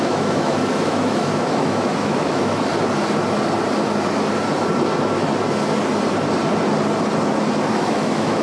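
Cox CXO300 300 hp diesel outboard running steadily at about 3000 RPM with the boat at cruising speed: an even engine drone under a steady rush of wind and water.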